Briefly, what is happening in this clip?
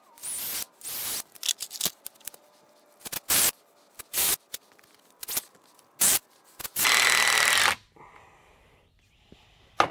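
Cordless drill running in many short bursts, driving screws into a wooden frame.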